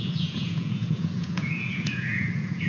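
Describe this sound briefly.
Wood campfire crackling, with a few sharp pops, while birds chirp and sing in short repeated phrases.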